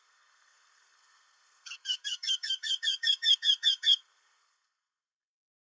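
Eurasian wryneck singing: a run of about a dozen evenly repeated call notes, about five a second. It starts about two seconds in and stops after a little over two seconds.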